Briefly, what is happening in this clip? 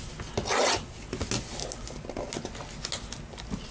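Trading cards and card packaging being handled: cards slid and rubbed against each other and the table.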